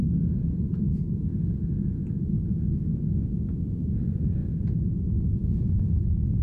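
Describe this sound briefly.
A sleeping man breathing.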